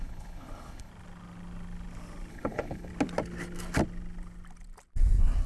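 A few sharp knocks and clicks of gear being handled against a plastic fishing kayak, over a faint steady hum. About five seconds in the sound cuts out and gives way to a louder low rumble of wind on the microphone.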